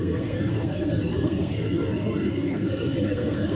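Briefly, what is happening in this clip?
Excavator's diesel engine running steadily with a low, even sound as its boom hoists the cone crusher's bowl.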